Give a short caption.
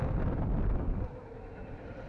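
Gusty wind rumbling on the microphone as the ride car swings round, with a faint steady hum underneath.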